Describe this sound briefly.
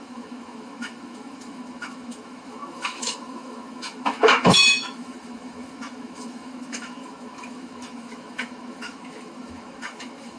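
A silicone spatula scraping and tapping inside a plastic blender jar, making small faint clicks, as thick lentil batter is emptied into a glass bowl.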